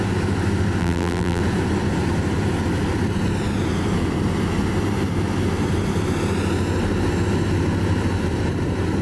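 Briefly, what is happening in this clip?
Heavy dump truck's diesel engine running steadily, a low constant drone.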